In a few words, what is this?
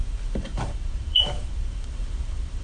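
hair brushing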